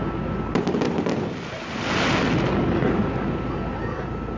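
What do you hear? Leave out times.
Aerial fireworks bursting.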